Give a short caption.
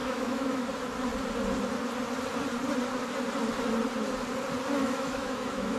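Steady buzzing of a honey bee swarm: the massed hum of many bees clustered and flying close by.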